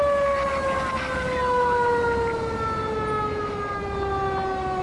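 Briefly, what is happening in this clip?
Fire truck's mechanical siren in one long falling wail as it coasts down.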